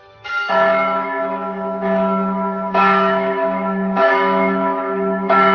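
A church bell ringing, struck about five times roughly a second apart, each stroke ringing on into the next.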